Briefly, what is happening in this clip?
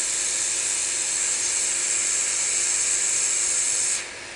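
Hot air from a Blackjack BK6000 rework station blowing from its nozzle as a steady high hiss.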